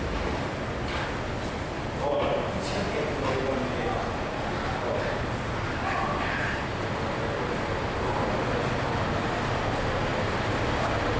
Put recorder on the window sill at 8.30 in the morning. Everyday Bologna side street sounds.